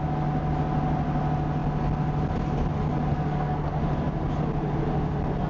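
Leyland Lynx Mk2 bus with a Cummins L10 diesel engine running at a steady pace under way, heard from inside the passenger saloon as one even, unchanging drone.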